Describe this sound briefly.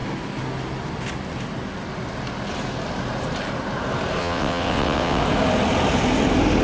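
A bus driving past on the road.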